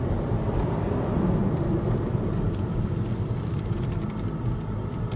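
Steady low rumble of a car driving, heard from inside its cabin: engine and road noise.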